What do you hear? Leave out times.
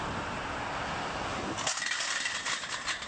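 Rolls-Royce Trent 700 jet engines of a Virgin Atlantic Airbus A330-300 at take-off thrust, climbing out overhead, with a whine that falls in pitch as it passes.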